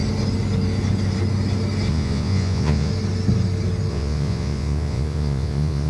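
Steady low engine drone heard from inside a car's cabin, with a couple of faint knocks about two and a half seconds in.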